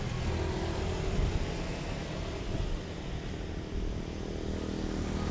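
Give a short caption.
Street traffic: motorcycles and cars passing on the road, their engines swelling and fading over a steady low rumble.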